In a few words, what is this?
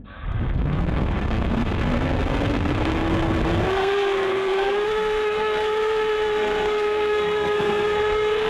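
drone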